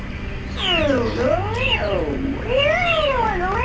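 A person's voice, pitch-shifted by the Clownfish voice changer, making wordless cat-like sounds that slide down and up in pitch about once a second.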